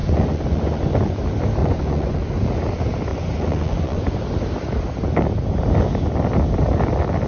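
Surf breaking and washing up a sandy beach: a continuous rushing wash of small waves. Wind buffeting the microphone adds a heavy low rumble.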